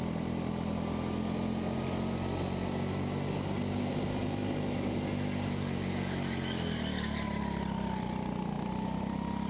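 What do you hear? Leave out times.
Go-kart running at speed, heard from on board: its motor runs without a break, the pitch dipping and rising again as it slows for corners and speeds up.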